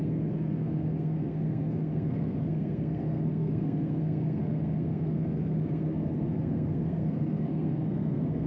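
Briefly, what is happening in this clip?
Jet airliner cabin noise at a window seat beside a Rolls-Royce turbofan engine: a loud, steady rumble with a constant low hum.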